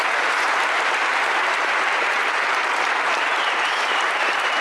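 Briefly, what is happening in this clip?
Large audience clapping, a dense, steady applause that holds at an even level without letting up.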